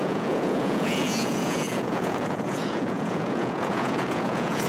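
Wind buffeting the microphone over the steady running noise of an alpine coaster sled riding fast along its steel rail track.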